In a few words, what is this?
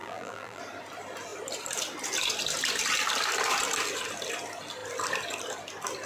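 pouring liquid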